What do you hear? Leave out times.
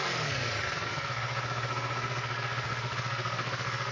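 Kawasaki ER-6n's 649 cc parallel-twin engine heard through its stock exhaust.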